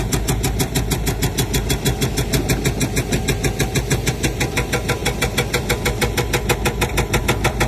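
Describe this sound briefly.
Sumitomo SH130 crawler excavator's diesel engine running as the machine digs, with an even, rapid pulsing throb.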